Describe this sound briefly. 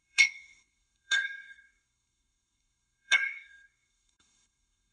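Glasses clinking together in a cheers toast.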